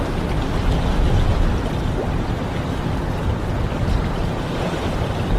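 Steady noise with a low rumble and no distinct events.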